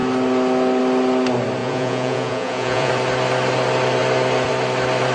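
Twin piston-engined aircraft droning steadily, heard from inside the cabin. About a second in, the sound drops and shifts as one engine is shut down, leaving the other engine running with the first propeller stopped.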